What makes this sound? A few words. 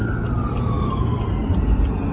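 police siren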